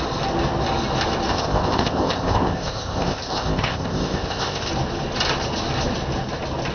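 SNCF Z 6400 electric multiple unit running at speed, heard from inside the driver's cab: a steady rumble of wheels on rail, with a few sharp clicks scattered through it.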